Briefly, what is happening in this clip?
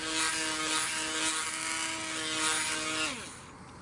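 Small battery-powered motor and gears of a Knot Out spinning dog-grooming brush, whining steadily as its spinners work through the fur.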